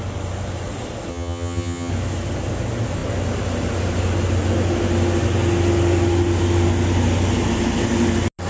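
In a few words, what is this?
locomotive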